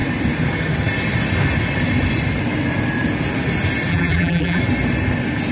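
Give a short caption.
VR Sr1 electric locomotives hauling a train of double-deck intercity coaches past at low speed.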